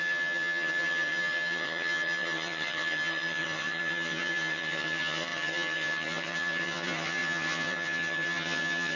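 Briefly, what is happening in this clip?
CNC wood lathe running while turning a wooden sofa leg, with a steady high whine over a constant rushing noise.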